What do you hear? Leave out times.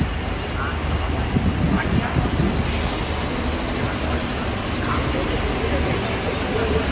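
Busy city street ambience: a steady low rumble of traffic with buses and cars going by, mixed with the voices of passers-by talking.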